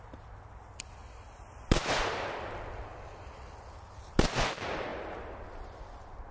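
Two firecrackers exploding about two and a half seconds apart, each a sharp, very loud bang followed by a short echo that fades over about a second.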